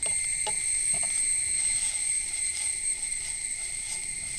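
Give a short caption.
Grated coconut frying in a metal kadai, stirred and scraped around the pan with a spatula in repeated strokes, with light sizzling.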